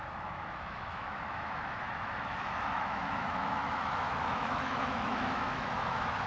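Steady drone of distant engine noise, slowly growing louder.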